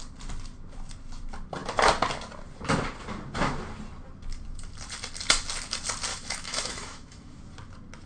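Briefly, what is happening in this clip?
Upper Deck hockey card pack wrappers crinkling and tearing as packs are ripped open by hand, with cards and cardboard being handled.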